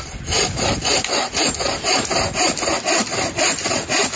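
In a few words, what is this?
hand saw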